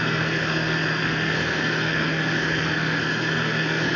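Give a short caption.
Single-engine light aircraft's piston engine and propeller running steadily in flight, with wind rushing past a wing-mounted camera. The drone holds an even pitch throughout.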